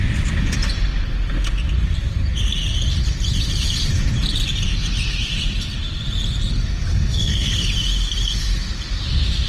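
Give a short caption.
Onboard sound of an electric go-kart at speed on a smooth concrete floor: a steady low rumble, with the tyres squealing in repeated bursts as it slides through the corners.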